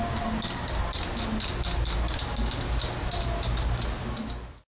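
Small plastic knob being unscrewed from the threaded bolt of a phone holder's handlebar clamp: a run of light, irregular clicks from the knob and plastic parts. It cuts off abruptly near the end.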